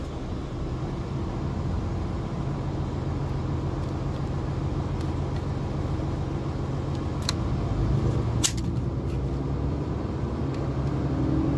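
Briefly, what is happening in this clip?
Diesel railcar engines running at a train crossing, heard from inside a train, building in loudness as they rev up for departure.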